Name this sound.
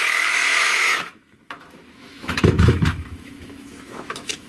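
reciprocating saw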